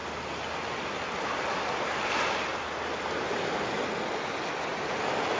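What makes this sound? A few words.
ocean waves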